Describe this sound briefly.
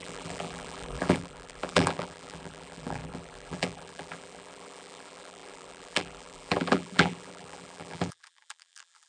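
Honey bees buzzing steadily around an opened hive.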